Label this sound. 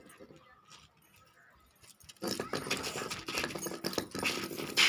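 dog chain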